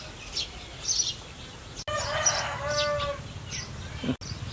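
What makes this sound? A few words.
rooster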